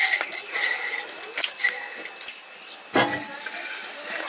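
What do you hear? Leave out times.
Steel pots and dishes clinking and knocking.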